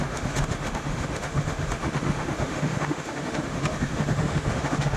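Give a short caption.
A shop machine runs with a steady low hum, overlaid with noise and scattered sharp clicks and knocks.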